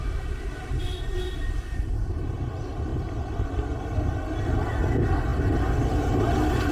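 Low, steady rumble of vehicle engines on a street, growing louder near the end as a van comes closer.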